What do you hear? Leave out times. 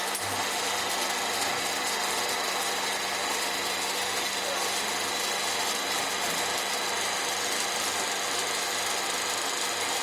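Film projector running: a steady mechanical clatter of the film transport over a constant low hum.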